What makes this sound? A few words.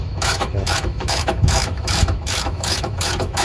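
ratchet wrench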